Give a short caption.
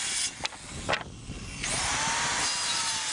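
DeWalt circular saw cutting across lumber boards, about ten cuts in a row with short pauses between.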